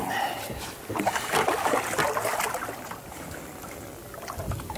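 Several light knocks on a small fishing boat in the first two seconds, then a quiet hiss with one soft low thump near the end.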